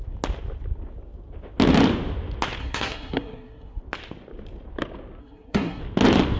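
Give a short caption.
Professional aerial fireworks bursting: about nine loud bangs at irregular intervals, each trailing off in an echo, with smaller pops between them.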